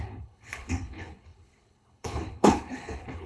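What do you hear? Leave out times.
A string of about ten sharp knocks and clatters of hard objects being handled and set down.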